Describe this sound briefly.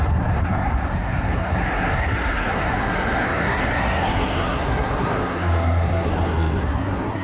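Street traffic.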